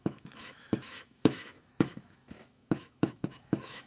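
A scratch-off lottery ticket being scratched with a handheld scratcher tool: a run of short, irregular scrapes across the card's latex coating.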